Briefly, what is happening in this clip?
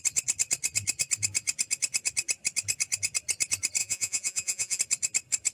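Walang kecek katydid (a green bush cricket) stridulating.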